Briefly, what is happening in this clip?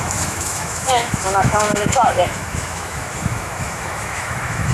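Horse's hoofbeats on grass as it trots and canters around a lunge circle: soft, uneven low thuds.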